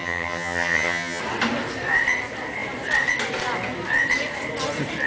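A short rising squeak or creak that repeats evenly about once a second.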